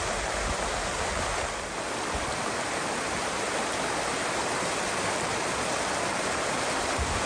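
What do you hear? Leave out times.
A river flowing fast: a loud, steady rush of water.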